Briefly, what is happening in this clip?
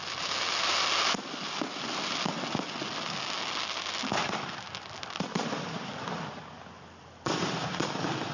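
Display fireworks going off: sharp single bangs of aerial shells bursting, with stretches of crackling hiss between them.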